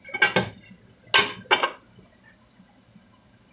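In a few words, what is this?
kitchenware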